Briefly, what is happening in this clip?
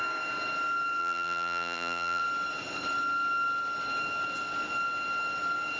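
Medium-frequency induction pipe expansion machine running: a steady high-pitched whine with overtones over a constant mechanical rumble.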